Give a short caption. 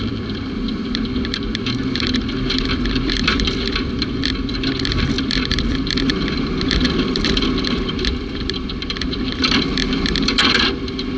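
Off-road vehicle engine running under load.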